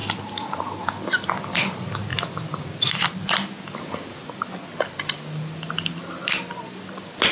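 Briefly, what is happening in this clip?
Plastic Lego bricks being handled and pressed together: irregular sharp clicks and light rattles of plastic on plastic.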